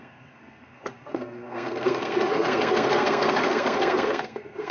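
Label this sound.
sewing machine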